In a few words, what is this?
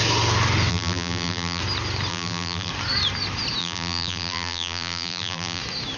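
motorcycle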